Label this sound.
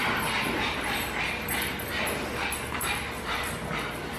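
dog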